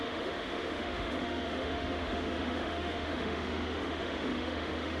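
Steady mechanical hum and hiss of room noise, with a low hum underneath and a faint constant high whine; nothing else happens.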